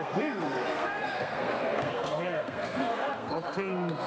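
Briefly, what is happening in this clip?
Many voices shouting and calling out over one another in a gymnasium, with a basketball bouncing on the hardwood court.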